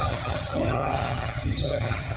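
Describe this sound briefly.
Basketball being bounced and dribbled on a hardwood gym floor during play, with players and spectators calling out indistinctly, all echoing in a large gym.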